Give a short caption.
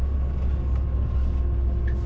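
Volvo B9R coach running along the highway, heard inside the driver's cab: a steady low drone from the diesel engine and drivetrain, with road and tyre noise over it.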